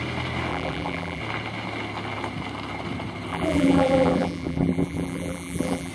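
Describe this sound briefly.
Terex backhoe loader's diesel engine running as the machine drives with a loaded front bucket, its pitch stepping up and down with the throttle.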